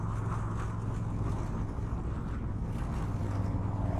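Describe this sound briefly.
2015 Harley-Davidson Street Bob's V-twin engine running steadily at highway cruising speed, with wind and road rush over the hum.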